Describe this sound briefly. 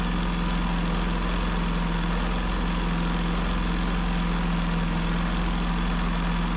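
Predator 3500 inverter generator's small single-cylinder four-stroke engine running at a steady speed to warm the oil before an oil change.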